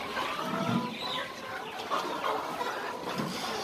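Chickens clucking, a scatter of short calls.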